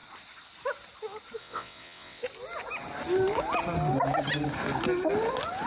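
Spotted hyenas and African wild dogs calling as they compete over a kill. At first there are only a few faint short chirps. From about halfway there are many overlapping calls that glide up and down in pitch, with a lower drawn-out sound under them.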